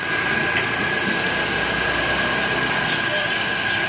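Hyundai i10 1.1 petrol engine running steadily at idle, heard close up in the engine bay, with a steady high-pitched whine over the low rumble.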